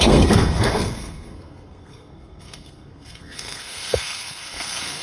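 Unpacking noise from a refrigerator's cardboard box and plastic cover. A loud cluster of knocks and scrapes from handling the cardboard box comes in the first second, a single low thump follows about four seconds in, and plastic sheeting rustles in the last couple of seconds as it comes off the fridge.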